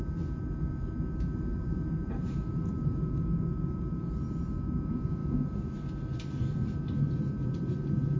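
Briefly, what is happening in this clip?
Interior rumble of an ÖBB Cityjet double-deck passenger train running at speed on the rails, heard inside the passenger compartment.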